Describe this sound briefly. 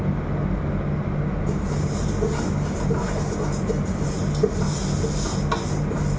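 Steady low hum in a kitchen at a lit gas stove.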